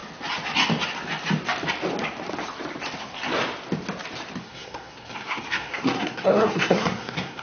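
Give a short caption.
Havanese puppies panting and scuffling, their claws clicking on the hardwood floor, in several louder flurries.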